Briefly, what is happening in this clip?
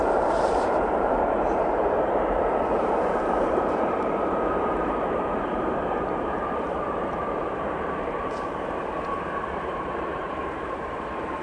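Jet airliner engines passing: a steady rush with a thin whine that slowly falls in pitch as the sound gradually fades.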